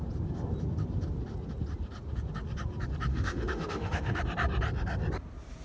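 West Highland White Terrier panting in quick, regular breaths after running to fetch a ball, over a low rumble. The panting grows stronger as the dog reaches the microphone and cuts off suddenly near the end.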